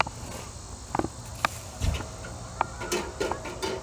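Scattered light clicks and knocks, about eight spread unevenly over a few seconds, from a blacksmith handling a freshly forged nail in tongs and moving about the forge. A faint steady insect buzz runs underneath.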